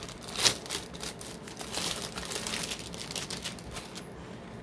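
A clear plastic bag crinkling as hands handle and open it, with a sharp crackle under a second in; the crinkling quietens near the end.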